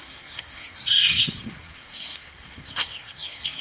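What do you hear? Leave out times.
Chickens calling as they feed: about eight loud, short, high calls spread through, over a constant run of soft, quick high chirps and clucks.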